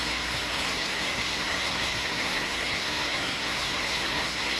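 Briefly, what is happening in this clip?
Sawmill band saw running steadily and ripping a large mahogany timber lengthwise.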